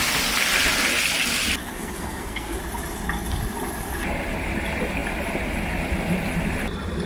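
Water rushing and trickling through and over the closed gates of a canal lock into the lock chamber. The sound turns abruptly quieter and duller about one and a half seconds in.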